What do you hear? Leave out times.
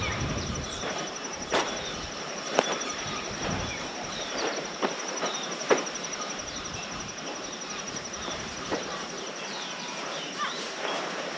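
Savanna ambience: many short bird chirps and calls over a steady high-pitched insect buzz, with a few sharp footstep sounds on the dry, stony riverbed.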